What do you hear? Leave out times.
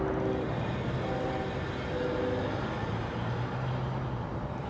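Norfolk Southern freight train's diesel locomotives running as they approach, a low engine drone over a steady wash of noise.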